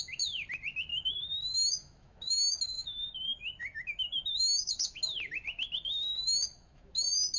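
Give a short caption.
Bamboo bird-call whistle blown by mouth, imitating a songbird: high whistled notes sweeping up and down in short phrases with brief pauses.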